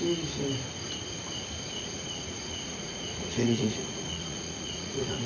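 Night insects, crickets among them, chirping steadily in a high pulsing trill. A low voice murmurs briefly at the start and again about three and a half seconds in.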